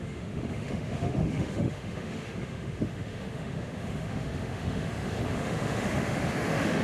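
Surf breaking and washing up a sandy beach, with wind buffeting the microphone. The hiss of a wave's wash swells loudest about three-quarters of the way through.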